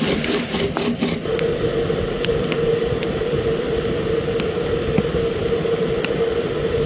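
Jetboil canister stove's gas burner running with a steady hiss and hum as it heats a pot of water. A few sharp pops from a campfire crackling.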